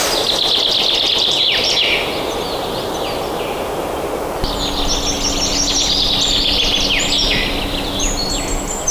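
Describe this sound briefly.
Songbirds singing in a pine wood in the morning, repeated high trilled phrases over a steady outdoor background hiss.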